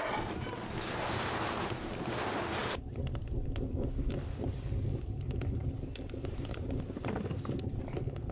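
A steady hiss that cuts off abruptly about two and a half seconds in. After it come sparse, sharp crackles of a wood fire burning in a small wood stove, over a low rumble.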